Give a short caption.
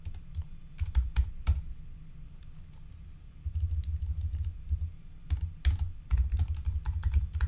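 Typing on a computer keyboard: runs of rapid key clicks with short pauses between, each run carrying a dull low thud under the clicks.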